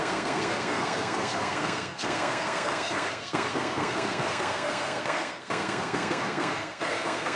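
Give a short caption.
Many large Perchten cowbells clanging at once, a loud, dense and continuous metallic jangle with irregular strokes.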